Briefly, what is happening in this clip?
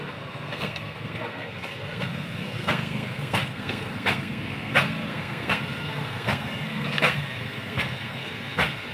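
HP LaserJet Pro 400 laser printer running its cleaning cycle.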